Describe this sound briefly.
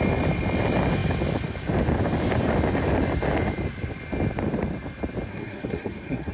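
Jet airliner departing at takeoff thrust.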